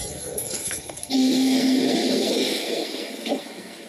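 Honeybees buzzing around an open hive: a faint hum that swells about a second in, holds a steady low note and fades away, with a soft knock near the end.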